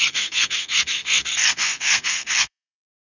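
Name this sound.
brush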